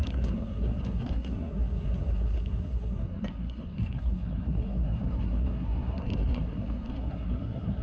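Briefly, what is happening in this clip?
Riding a bicycle: a steady low rumble of wind and tyre noise, with scattered short clicks and rattles.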